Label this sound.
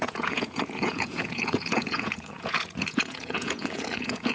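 chewing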